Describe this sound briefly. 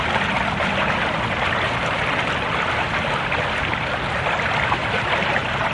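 Steady wash of moving swimming-pool water.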